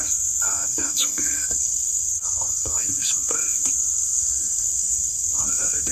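Chorus of crickets and other insects: a steady, high-pitched drone that does not let up, with fainter wavering sounds underneath.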